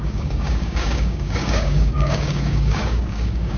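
Clear plastic bag crinkling and rustling as a folded garment is pulled out of it, in short uneven scrunches.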